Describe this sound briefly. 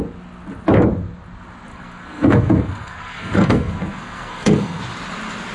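Loose, rusted truck-bed sheet metal being tugged and knocked on.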